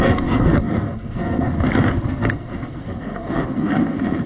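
Wind buffeting the microphone in uneven gusts, with a single handling knock about a second in.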